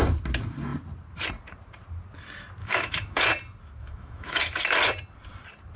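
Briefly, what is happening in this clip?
Irregular clicks, knocks and rattles of plastic and metal as a new Pinkway PKW-63ACK chainsaw is handled and checked by hand, with its chain and chain brake being worked.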